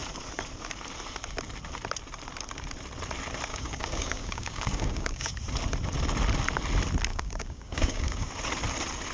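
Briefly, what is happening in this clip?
Mountain bike descending a dirt and gravel trail: continuous rough tyre noise and rattle over the loose surface, with a few sharp knocks as the bike hits bumps.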